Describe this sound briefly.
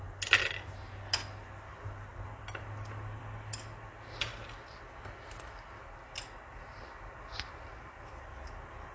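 Small ferrous sulfate crystals being set down and dropped into a glass petri dish, giving scattered light clinks and taps on the glass.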